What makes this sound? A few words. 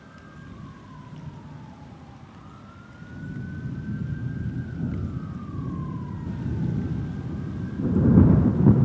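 thunder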